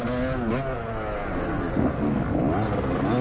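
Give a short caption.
Yamaha YZ250 two-stroke motocross bike ridden hard around the track. The engine's pitch rises and falls over and over as the throttle is opened and shut through the corners and jumps.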